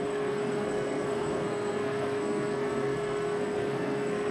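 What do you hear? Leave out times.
Steady mechanical hum over an even hiss, with a constant low tone and a faint high whine, slowly growing a little louder; no clicks or knocks stand out.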